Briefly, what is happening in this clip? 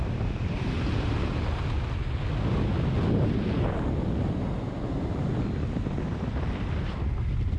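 Airflow rushing over the camera microphone during fast speedflying flight under a small wing: a steady, loud wind noise, heavy in the low range.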